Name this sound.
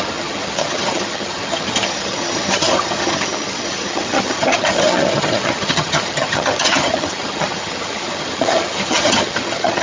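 taps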